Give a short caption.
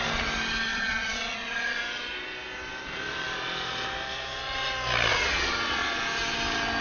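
Radio-controlled model helicopter of about 600 size flying mild 3D manoeuvres.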